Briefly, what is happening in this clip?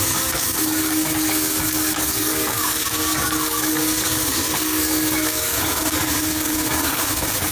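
Onion and garlic sautéing in oil in a stainless steel skillet: a steady sizzle, with a silicone spoon stirring through it and a few sharp taps against the pan.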